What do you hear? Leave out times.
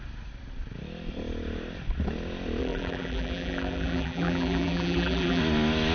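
Enduro motorcycle engine revving up and down repeatedly as it rides, with sharp knocks and clatter scattered through.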